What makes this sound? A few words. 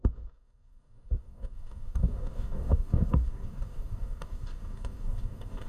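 paintball gun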